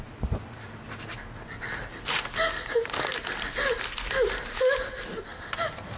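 A person sobbing: gasping breaths broken by a handful of short, wavering cries that dip in pitch, starting about two seconds in and dying away near the end.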